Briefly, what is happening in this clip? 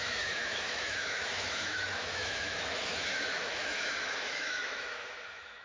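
InterCity passenger coaches running past at speed, their wheels loud on the rails with a high whine that slides down a little in pitch.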